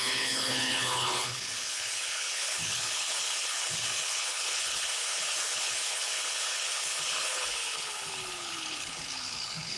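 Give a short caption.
Corded angle grinder cutting through the sheet-steel trunk floor, its motor whine wavering under load. Late on, the cutting stops and the whine falls in pitch as the grinder winds down.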